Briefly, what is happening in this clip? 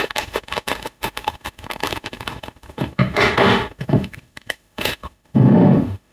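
Scissors snipping through a plastic snack packet, with the packet crinkling in hand.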